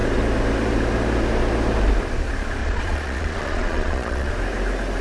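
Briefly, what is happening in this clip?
Four-wheel-drive vehicle's engine running at low speed, heard from inside the cab, its note shifting a few times as it drives a rough dirt track.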